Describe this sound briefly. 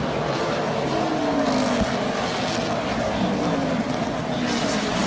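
A pack of super late model stock cars racing on a short oval, their V8 engines at full throttle. Cars pass one after another in falling-pitch sweeps.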